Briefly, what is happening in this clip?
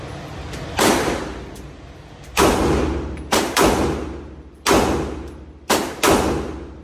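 Gunshots.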